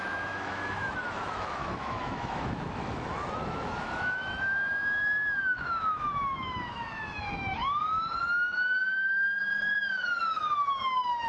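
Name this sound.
siren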